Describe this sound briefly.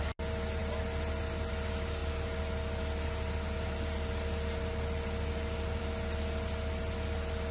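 Fire engine running at a building fire.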